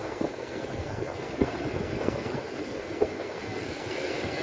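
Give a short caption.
Steady rushing wash of sea surf on the shore, with a few faint sharp clicks.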